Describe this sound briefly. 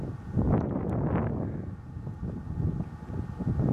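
Wind buffeting the microphone.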